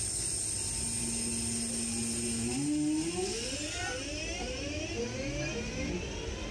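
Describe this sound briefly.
Class 323 electric multiple unit pulling away, its traction motors whining in a stack of tones that rise steadily in pitch as it accelerates. Under the whine there is wheel-on-rail rumble, and above it a steady high hiss.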